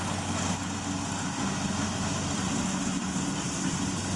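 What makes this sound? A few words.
combine harvester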